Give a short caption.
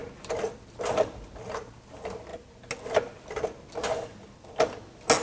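Sailrite walking-foot sewing machine turned slowly by hand, stitch by stitch, in reverse over a plastic zipper.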